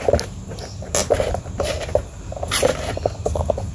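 Sharp click as the mains cord's plug is pulled from the socket on a TV's power board, then scattered light taps and rustles of handling.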